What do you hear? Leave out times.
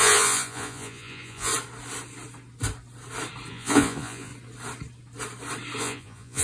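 Hands rubbing, pressing and gathering dry, crumbly semolina-and-egg pasta dough on a wooden board, in irregular scraping strokes.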